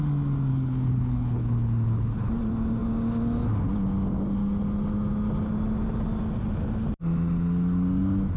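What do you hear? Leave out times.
Yamaha FZ-09's 847 cc inline three-cylinder engine through a full Akrapovič exhaust, on the move with wind rush.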